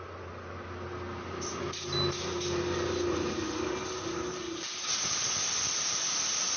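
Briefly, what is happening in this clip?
Air hissing steadily out of a mini-truck tyre's open valve as the tyre is deflated.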